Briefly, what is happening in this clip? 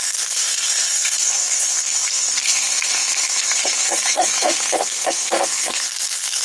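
Chicken pieces frying in a pan of hot oil: a steady sizzle that grows louder and softer in stretches.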